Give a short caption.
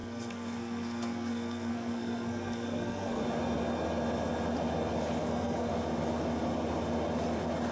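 Cordless drill/driver running, driving screws as a replacement compressor contactor is fitted, over a steady hum.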